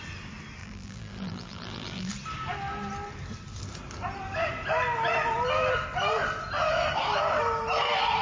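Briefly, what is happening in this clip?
A pack of beagles baying as they run a rabbit.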